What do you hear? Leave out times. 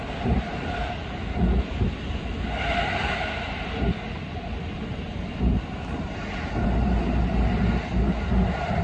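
JR 313 series electric train running through a tunnel, heard from inside the cab: a continuous rumble of wheels on rail that swells and eases unevenly, with a steady ring in the mid range.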